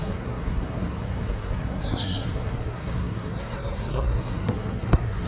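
A few faint bird chirps over steady low background noise: a short falling chirp about two seconds in, then a few quick high chirps around four seconds.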